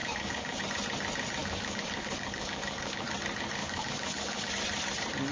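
Motorcycle engine idling, a steady rapid pulse of about ten beats a second.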